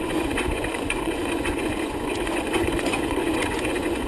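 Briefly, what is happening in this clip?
Riding noise from a bicycle on the road: wind buffets the microphone over a steady hum.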